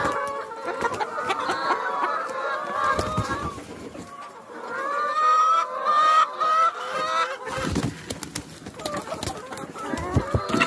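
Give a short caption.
A large flock of brown laying hens clucking and calling all at once, a dense chorus of overlapping calls.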